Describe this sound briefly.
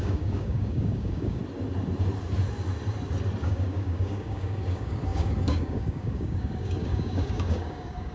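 Edinburgh tram running along street rails close by, with passing road traffic.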